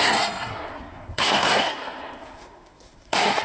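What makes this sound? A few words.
gunshot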